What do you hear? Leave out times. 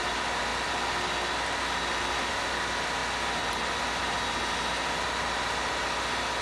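Excavator diesel engine and hydraulics running steadily at a low, even speed, with a steady high whine over the engine noise.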